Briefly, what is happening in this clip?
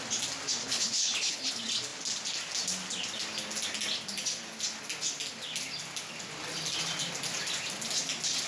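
Steady rain, a dense patter of drops on leaves and hard surfaces.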